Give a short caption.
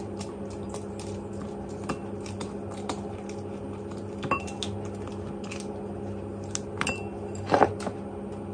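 Silicone basting brush tapping and scraping against a glass bowl as sauce is brushed onto fried chicken wings.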